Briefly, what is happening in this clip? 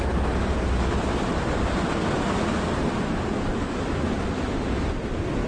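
Water rushing from the wakes and bow spray of large sportfishing yachts running through an inlet, with wind buffeting the microphone.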